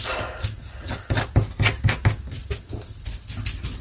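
Ink blending tool dabbing and rubbing ink onto the edge of a paper page: a quick run of soft taps and scuffs, about three or four a second.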